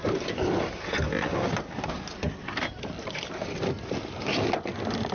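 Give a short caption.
Car floor carpet being handled and pulled up by hand: rustling and scraping with a string of sharp knocks and clicks.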